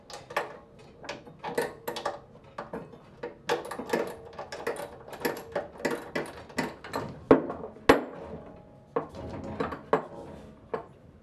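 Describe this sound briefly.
Irregular metallic clinks, taps and rattles of hand tools and loose hardware against a small band saw's metal frame and wheel parts as it is being taken apart.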